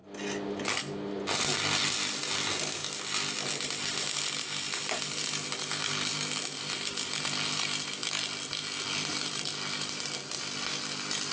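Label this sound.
welding arc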